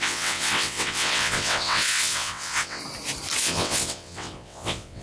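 Paper rustling and flapping as a large printed kit instruction booklet is handled: pages turned, then the booklet closed and set aside, with a string of rustles and light knocks.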